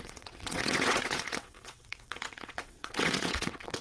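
Clear plastic bag packaging around a squishy toy crinkling as it is handled and turned. There are two louder bursts of rustling, about a second in and again just after three seconds, with small crackles between.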